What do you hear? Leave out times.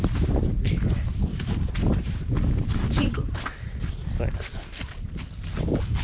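Footsteps crunching through dry grass and field stubble, over a heavy low rumble of wind on the microphone.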